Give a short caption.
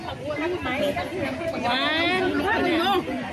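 Indistinct chatter of several people talking.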